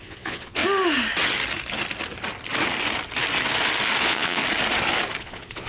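Plastic packaging crinkling and rustling as it is handled close to the microphone, for about four seconds, after a brief hum of voice about a second in.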